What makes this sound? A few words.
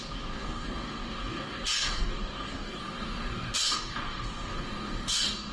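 adhesive gun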